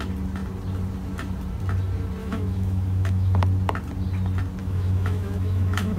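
Wasps buzzing at their paper nest: a low hum that swells and fades, with scattered light ticks.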